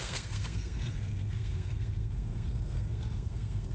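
Steady low rumble of a car driving along, engine and road noise heard from inside the cabin.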